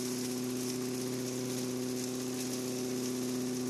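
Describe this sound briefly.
Push lawnmower's small engine running steadily, spinning an impeller fitted in place of the blade inside a shroud, so the mower works as a centrifugal leaf blower pushing air out of a side chute. The engine's steady hum holds an even pitch with only slight wavering.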